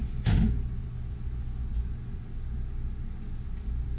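A steady low hum with one loud, sharp knock about half a second in.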